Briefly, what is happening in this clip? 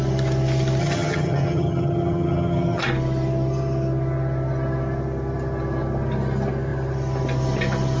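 Kubota KX057-4 mini excavator's diesel engine running steadily under load as the boom and bucket work, heard from the operator's cab.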